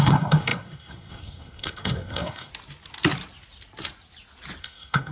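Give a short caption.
Scattered clicks and knocks of a pressure washer and its hose fittings being handled, bunched in two busier spells.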